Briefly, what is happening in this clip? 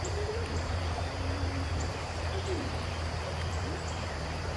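River water flowing and rippling over a shallow gravel riffle, a steady rushing.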